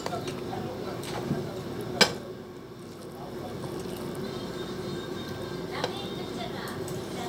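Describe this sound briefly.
Tableware clinking and tapping against a china plate during a meal.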